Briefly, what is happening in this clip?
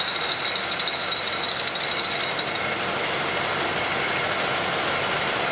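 High-speed rotary beer bottle filler running: a dense mechanical hiss and rattle with several steady whining tones.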